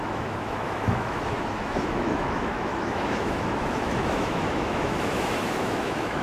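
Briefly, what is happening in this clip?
Sea waves breaking and washing on the shore: a steady rushing surf.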